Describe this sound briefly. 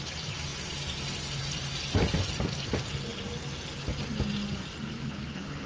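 Kitchen faucet running steadily into a stainless steel sink, the stream splashing as hair is held under it.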